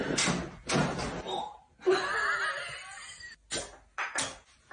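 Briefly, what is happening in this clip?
A brief stretch of voice and noise.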